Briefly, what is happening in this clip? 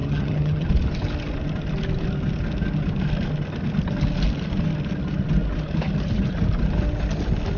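Fishing boat's engine running steadily, a low rumble with a hiss of water and wind over it.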